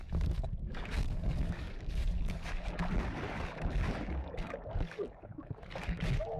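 Water rushing and bubbling loudly around a GoPro as it plunges under the sea with a jumper from a boat, starting about half a second in. Near the end a drawn-out tone sounds through the churning.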